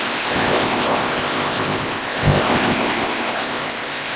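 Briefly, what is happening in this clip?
Ocean surf.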